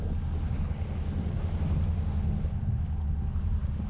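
Steady wind noise on the microphone over the rush of sea water along the hull of a sailing yacht under sail.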